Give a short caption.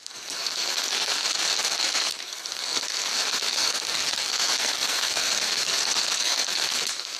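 Steady light rain falling around a campsite, a continuous hiss of drops with a few sharp pops.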